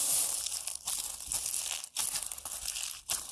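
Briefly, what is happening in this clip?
Crunchy slime, clear slime packed with small white beads, being pressed, squeezed and stretched by hand: a dense crackle of the beads crunching and popping.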